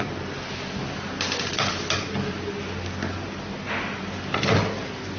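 A handful of light clicks and taps of a screwdriver working the battery screws out of an HP ProBook 430 G8 laptop's chassis, with a small cluster of them about a second in. A faint steady hum runs underneath.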